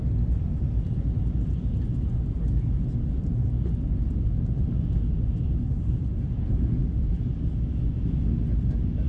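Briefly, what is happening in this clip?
Steady low rumble of a Tokaido Shinkansen bullet train running at speed, heard inside the passenger cabin.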